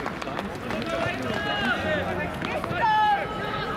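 Voices calling and shouting across an outdoor football pitch, a loudest call about three seconds in, with scattered sharp clicks.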